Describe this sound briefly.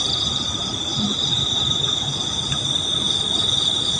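Night chorus of crickets and other insects: a steady high-pitched trill with fainter pulsing chirps above it.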